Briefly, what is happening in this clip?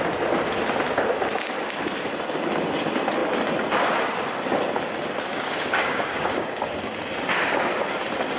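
Ground firework fountain spraying sparks with a steady rushing hiss, crackling throughout.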